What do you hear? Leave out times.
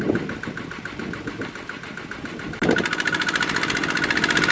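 Two-wheel walking tractor's single-cylinder diesel engine running steadily under load as it strains to pull a loaded rice trailer through deep mud, with a fast even chugging.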